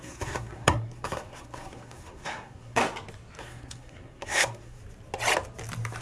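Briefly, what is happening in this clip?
Hands handling a cardboard hobby box and card packs on a tabletop.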